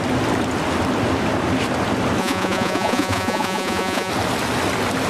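Steady rushing and splashing of water in a concrete trout-farm rearing tank, with a crowd of trout thrashing at the surface in a patter like rain.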